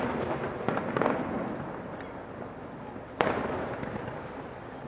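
Aerial firework shells bursting: several bangs in the first second or so and a loud single bang about three and a half seconds in, each followed by a long trailing echo.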